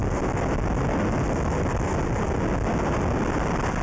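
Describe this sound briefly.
Steady, loud wind rush on the microphone of a camera carried by an inline skater rolling at speed on asphalt.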